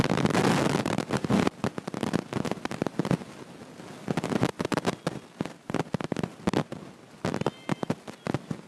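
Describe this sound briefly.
Crackling and clicking.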